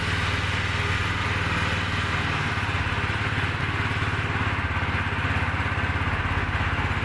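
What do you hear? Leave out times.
An 8-inch belt-driven spice grinding disc mill running steadily as it grinds red chillies into paste, with an even machine drone.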